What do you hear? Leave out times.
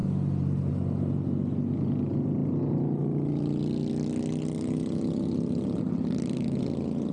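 A continuous stream of motorcycles riding past, many engines running at once, with engine notes rising and falling as individual bikes go by and rev.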